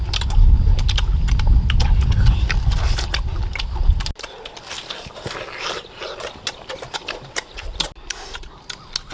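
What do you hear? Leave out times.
People biting into and chewing mangoes, with many short mouth clicks and lip smacks.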